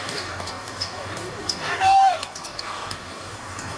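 Footballers' voices on an outdoor hard court, with one loud shout about two seconds in, over scattered sharp thuds of the ball being kicked and bouncing on the hard surface.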